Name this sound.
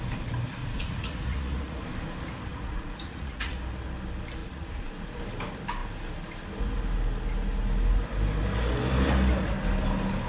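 traffic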